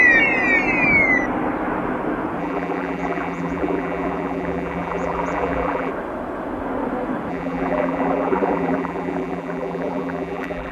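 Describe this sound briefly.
Jet airliner engines running, a steady rushing noise that swells and eases as aircraft move about the airfield.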